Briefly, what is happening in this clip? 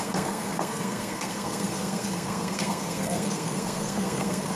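Sliced onions sizzling steadily in hot oil in a wok over a high gas flame.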